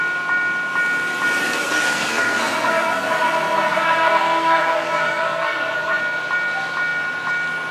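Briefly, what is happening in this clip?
Horn of an EMD GT22 diesel locomotive hauling a long-distance passenger train. It sounds one long chord early on.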